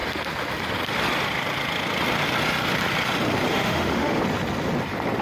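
A vehicle driving on a rough gravel mountain road: steady engine and road rumble with small rattles.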